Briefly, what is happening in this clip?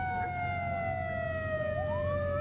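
Fire engine siren heard from inside the cab, wound up again and again: each rise is quick and each fall a long, slow glide down. Underneath is the truck's steady engine drone, which changes pitch a few times.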